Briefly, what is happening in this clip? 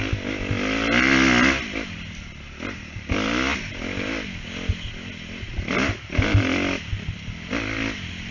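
Dirt bike engine revving up and backing off in about five surges.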